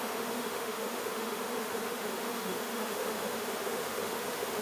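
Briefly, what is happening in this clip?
Honeybees from an opened hive humming steadily, a low even buzz of many bees in the air and on the combs.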